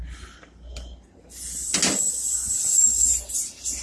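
Refrigerant gas hissing out of a gauge hose as the hose is purged of air. The hiss starts about one and a half seconds in, is steady with a faint high whistle, and lasts about two seconds, with a sharp click partway through.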